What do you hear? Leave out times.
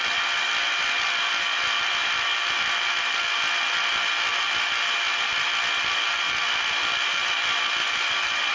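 Milling machine spindle running a 3/8 inch four-flute carbide end mill through a brass cannon barrel, a steady whine with a few even tones.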